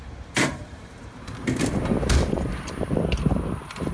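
Wind rumbling on the microphone. A sharp knock comes about half a second in and a heavier thump a little past two seconds.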